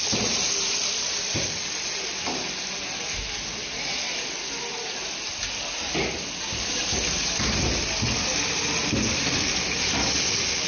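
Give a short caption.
Marinated chicken pieces shallow-frying in hot oil on a large flat griddle: a steady sizzling hiss, loudest just after the pieces go in and slowly dying down, with occasional knocks.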